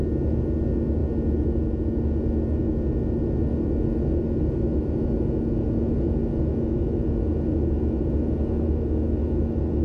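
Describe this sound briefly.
Steady in-flight cabin noise of a Boeing 737-800 heard from a window seat: the even drone of its CFM56-7B turbofan engines mixed with rushing air, with a few steady hums running through it.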